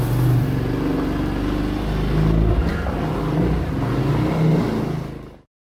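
Motorcycle engine running under way, its pitch rising and falling with the throttle. It fades out and cuts to silence about five and a half seconds in.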